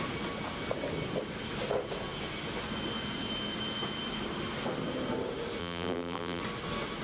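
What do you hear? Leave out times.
Sawmill machinery running: the multisaw line and its chain transfer conveyors keep up a steady metallic clatter as they move sawn boards, with scattered knocks and a few brief high squeals.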